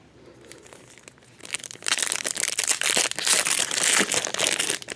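Foil wrapper of a baseball card pack crinkling loudly as it is torn open and handled, starting about one and a half seconds in and lasting about three seconds.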